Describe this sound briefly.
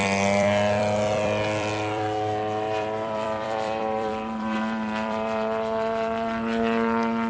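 The 85cc two-stroke gas engine and propeller of a large radio-controlled Hangar 9 Sukhoi aerobatic plane, running steadily as the plane lifts off and climbs away.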